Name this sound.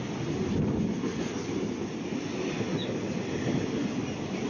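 freight train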